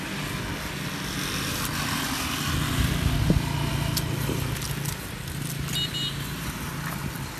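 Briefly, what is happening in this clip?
Small freshwater shellfish clicking and rattling against each other as they are shaken and picked out of a cast net onto the ground, with irregular clicks throughout. A low steady drone like distant engine noise runs underneath.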